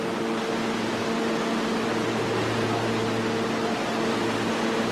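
New York City R160-series subway train standing at the platform with its doors open, its on-board equipment and air conditioning giving a steady, even hum with a low buzzing drone.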